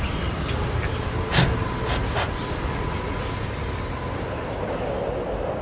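A coati sniffing and nosing at a camera on the ground: a few sharp knocks against it, the loudest about one and a half seconds in, over a low outdoor rumble.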